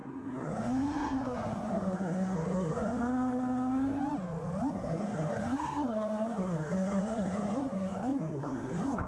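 Brushless motors and propellers of a 5-inch 6S FPV freestyle quadcopter, heard from its onboard camera: a buzzing whine that rises and falls with the throttle. It makes several quick swoops in the second half and nearly cuts out shortly before the end, as the throttle is chopped, then comes back.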